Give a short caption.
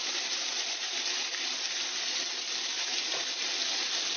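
Sliced pork frying in a pan with a steady sizzle, while metal tongs and kitchen scissors work the meat.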